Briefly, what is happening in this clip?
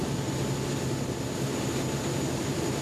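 A cruise boat's engines running steadily at speed, a deep even hum under the rush of churning wake water.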